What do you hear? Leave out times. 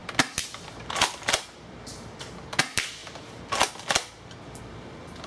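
Double Eagle M56A (M3 Benelli clone) spring airsoft pump shotgun, pumped and fired over and over with 0.28 g BBs, three BBs per shot.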